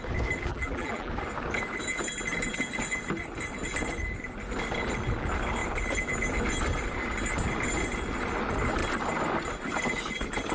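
Mountain bike clattering and rattling over a rough trail at speed, with wind buffeting the microphone and a steady high whine underneath.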